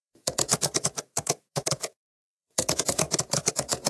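Typing on a computer keyboard: sharp individual keystroke clicks, a quick run of them, a few spaced strokes, a short pause, then a faster run near the end as a short phrase is entered.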